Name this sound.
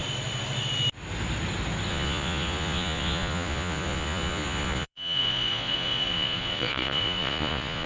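motor grader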